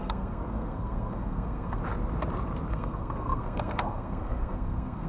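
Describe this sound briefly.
Steady low background rumble with a few faint clicks and knocks from the plastic RC truck being handled.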